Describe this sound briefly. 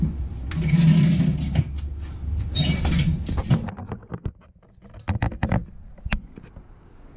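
Loose metal shock-mounting hardware being gathered by hand under a Jeep: muffled handling and shuffling noise.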